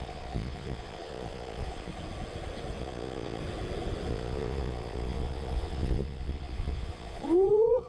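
BMX bike rolling over street pavement: a steady rumble of tyres and wind on the microphone, with a couple of low knocks. Near the end a loud pitched wail rises, holds with a short break, and falls away over about a second and a half.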